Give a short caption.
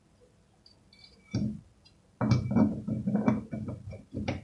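Small black device enclosure being fitted together and pressed shut by hand.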